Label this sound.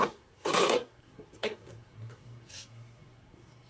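cordless drill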